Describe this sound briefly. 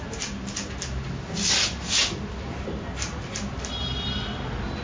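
Hairdressing scissors snipping through very thick hair in an irregular run of short, sharp cuts.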